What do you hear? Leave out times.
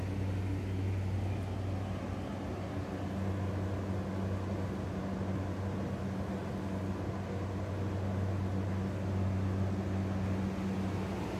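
JR East E235-series electric train pulling into the platform and slowing to a stop.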